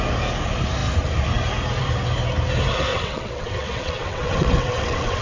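A vehicle rumbling low and steady, easing off briefly a little past halfway and then coming back up.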